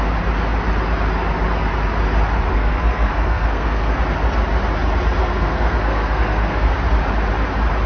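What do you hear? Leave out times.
Steady wash of city road traffic noise, continuous with no single vehicle standing out and a strong low rumble underneath.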